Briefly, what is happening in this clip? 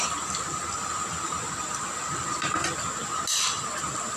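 Metal spoon clinking and tapping against plastic bowls as diced raw chicken is spooned into a food chopper: about a dozen short, sharp clicks at irregular intervals.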